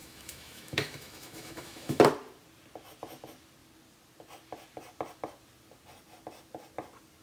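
A drawing tool scratching across paper in short strokes and quick runs of strokes, with one much louder thump about two seconds in.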